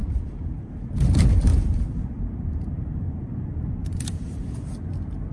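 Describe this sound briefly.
Steady low rumble of a car's engine and tyres on the road, heard from inside the moving car's cabin.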